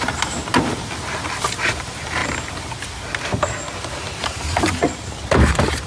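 Car battery being lifted by hand out of its tray in the engine bay, its plastic case giving scattered clicks and knocks as it bumps the surrounding parts, with the loudest knock about five seconds in.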